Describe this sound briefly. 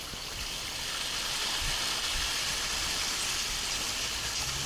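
Jeep Wrangler engine running at a slow crawl as its tyres push through shallow creek water.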